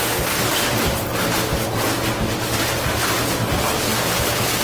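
Nylon grow-tent cover rustling in irregular scrapes and crinkles as it is pulled into place over a wire shelving frame.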